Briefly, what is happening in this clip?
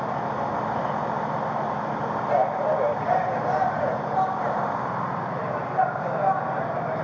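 A steady din of many indistinct voices over running vehicles, none of it clear enough to make out words, picked up on a police body-worn camera.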